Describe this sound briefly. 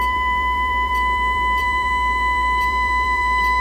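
A steady 1 kHz test tone, with a string of overtones above it, sounds through the speaker of the Elenco AM/FM-108CK kit's IC audio amplifier at full volume as the sine-wave input is turned up toward clipping.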